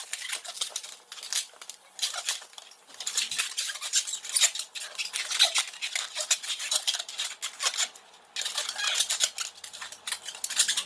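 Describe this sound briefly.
Latex twisting balloon squeaking and rubbing as it is twisted and squeezed into a balloon dog: a dense run of short squeaks and crackles with brief pauses.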